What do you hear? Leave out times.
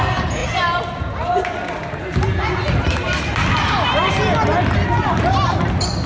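Basketball dribbling and bouncing on a hardwood gym floor during play, with sharp knocks, over the steady chatter and shouts of spectators and players.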